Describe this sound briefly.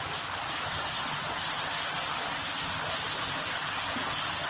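Water trickling and dripping from a rock overhang into a small grotto pool.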